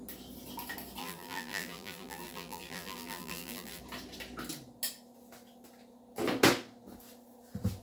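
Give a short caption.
A kitchen appliance motor hums steadily.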